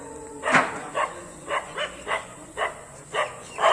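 A dog barking repeatedly, short barks about two a second, starting about a second in.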